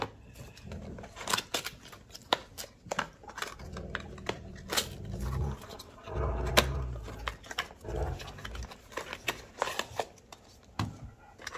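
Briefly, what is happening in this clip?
Cardboard packaging being opened by hand: a paper label torn off, box flaps pulled and small cardboard boxes handled, with many short sharp taps and clicks and a few dull thumps.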